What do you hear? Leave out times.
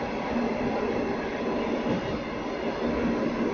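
Running sound heard inside the cabin of a Sanriku Railway 36-700 series diesel railcar under way between stations: a steady engine hum blended with wheel and rail noise.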